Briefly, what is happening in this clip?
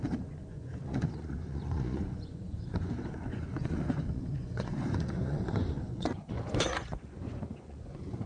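Skateboard wheels rolling on a wooden ramp, a continuous low rumble broken by sharp clacks and knocks of the board and trucks hitting the ramp and its coping.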